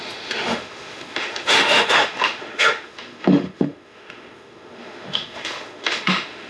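Hands handling and rubbing a plastic lathe cover freshly drilled for mounting holes, clearing away plastic drill shavings. Several short scrapes and knocks, clustered about one and a half seconds in and again near the end.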